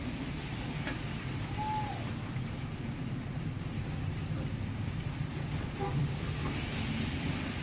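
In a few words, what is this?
wok burner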